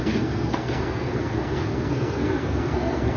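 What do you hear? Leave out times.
Steady low rumble of the fire burning in a clay tandoor oven, with a few light clicks.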